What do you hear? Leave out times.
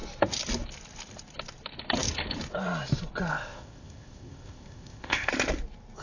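Thuds, knocks and rattles from a person clambering about inside a wrecked car's cabin.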